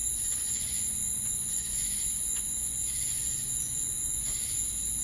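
Steady night-time ambience of crickets chirping, with a single soft step right at the start.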